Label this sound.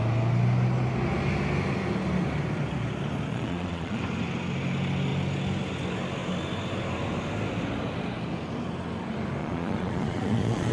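bus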